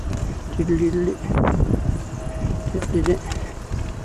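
Wind and road rumble on a moving bicycle's camera microphone, with a short pitched sound coming back about every two seconds and a louder rustling knock about one and a half seconds in.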